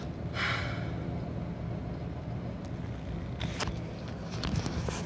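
Car engine and road rumble heard from inside the cabin, steady and low, with a brief hiss about half a second in and a few light clicks later on.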